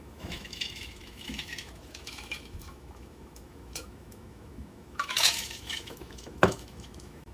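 Handling noises from a clear drinking cup as a child drinks from it: scattered rustles and light taps, a short louder noisy burst past the middle, and a sharp knock near the end.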